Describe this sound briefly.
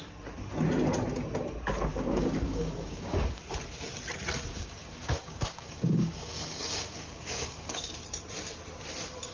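Metal fork and spoon clinking and scraping against a plastic food tub, in irregular sharp knocks, with a thin plastic bag rustling as food is spooned into it.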